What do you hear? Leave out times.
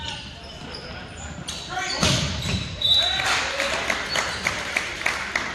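Volleyball play on an indoor court, with sharp ball hits and short squeaks of shoes on the wooden floor echoing in a large gym.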